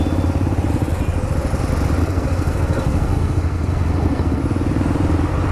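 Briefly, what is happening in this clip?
Motorcycle engine running at a steady cruise under heavy wind rush on the microphone.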